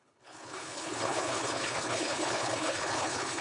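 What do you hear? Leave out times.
A few light clicks.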